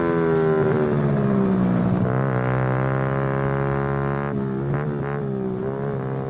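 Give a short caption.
Honda Super Cub 50 race bikes' small single-cylinder four-stroke engines running hard on an OUTEX race exhaust, several bikes together. The pitch wavers and drops as the bikes slow for a corner.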